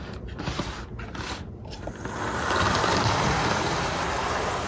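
HO-scale model diesel locomotive set on the rails with a few light clicks, then its motor and wheels running steadily along the track, getting louder about two and a half seconds in.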